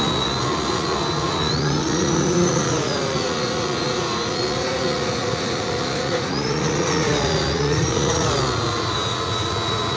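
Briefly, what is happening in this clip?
Electric angle grinder with an abrasive disc grinding down a weld on a stainless-steel pipe elbow.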